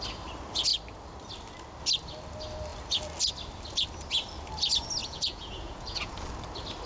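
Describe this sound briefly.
Eurasian tree sparrows chirping.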